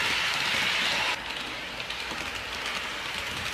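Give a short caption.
HO scale model train running on sectional track: the model diesel locomotive and Gunderson Multi-Max autoracks rolling by, a steady rushing rattle of small metal wheels on rail.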